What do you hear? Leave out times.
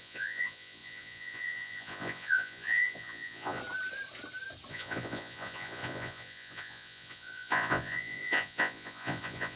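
Steady hiss of food cooking on the fire, with scattered clinks and knocks of kitchenware.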